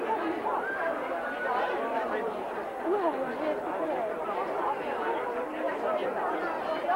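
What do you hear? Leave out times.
Spectators chattering: many overlapping voices with no clear words, at a steady level.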